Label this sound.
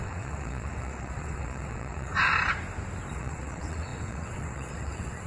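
macaw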